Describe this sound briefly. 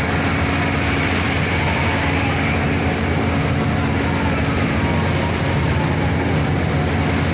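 Steady engine rumble from the fire engines and motorcycles crowding the street, with faint falling tones now and then.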